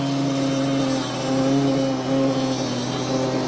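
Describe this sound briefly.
Small OS 21XM 3.5cc glow (nitro) outboard engine on an RC tunnel-hull boat running at high revs.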